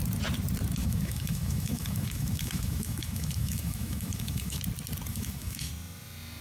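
Fire crackling and popping in a metal fire pit: irregular sharp pops over a steady low rumble. The crackling stops about five and a half seconds in, and a hissy swell rises near the end.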